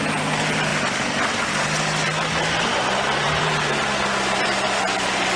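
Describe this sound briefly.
Jeep Wrangler's engine pulling at low speed as it crawls over rocks, its note rising and falling a few times with the throttle.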